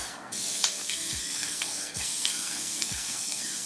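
Hand spray bottle of water misting steadily onto hair: one long, even hiss with a brief break just after the start.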